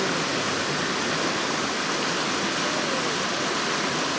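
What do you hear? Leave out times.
River water cascading over rocks in a small waterfall: a steady, even rush with no break.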